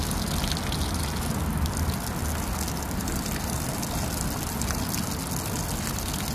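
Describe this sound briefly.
Water from a garden hose spraying and splashing steadily onto freshly planted soil, watering in transplanted seedlings.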